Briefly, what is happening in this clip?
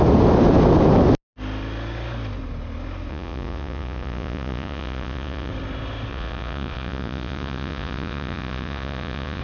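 Wind rushing over the microphone of a camera on a moving vehicle, loud and steady.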